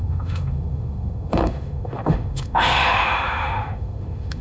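Two sharp thumps less than a second apart, then a breathy exhale lasting about a second after a swig of whiskey.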